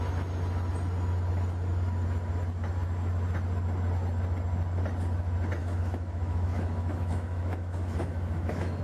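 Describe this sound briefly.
Sound decoder of an HO scale Rapido F-unit diesel model playing a turbocharged diesel engine under way as the train departs, a steady low drone with a thin high whine, together with the model's wheels rolling on the track.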